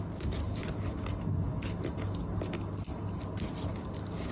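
A bunch of keys on a ring jingling and clicking in the hand while one key is pushed through the corner of a disposable face mask to pierce a hole. The light clicks come irregularly throughout.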